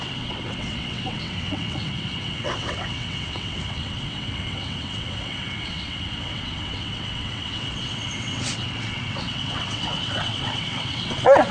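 A Newfoundland dog lets out one short, loud bark about eleven seconds in as the two dogs tussle. A steady high drone runs throughout.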